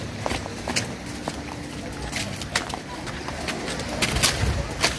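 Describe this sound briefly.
Footsteps and handling clicks of someone walking outdoors with a handheld camera.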